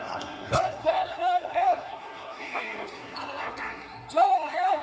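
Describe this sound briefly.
Basketball scrimmage on a hardwood gym floor: the ball bouncing, sneakers squeaking in short chirps, and players calling out, all echoing in a large hall.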